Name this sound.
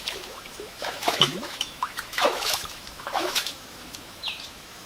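footsteps in water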